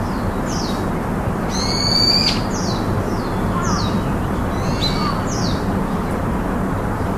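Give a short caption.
Birds calling repeatedly.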